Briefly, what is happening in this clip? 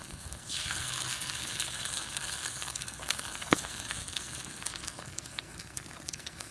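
Eggs frying in oil on a hot flat iron griddle: a steady sizzle scattered with sharp crackling pops.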